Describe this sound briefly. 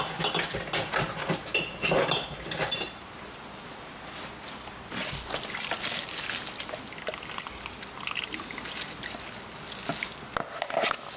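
A metal serving spoon scooping cooked vegetables and broth out of a slow cooker into a plastic bowl: liquid sloshing and dripping, with clinks and scrapes of the utensil.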